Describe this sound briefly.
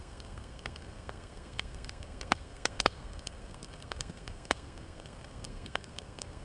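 Small wood fire crackling in a camp stove, with irregular sharp snaps and pops that come in scattered clusters.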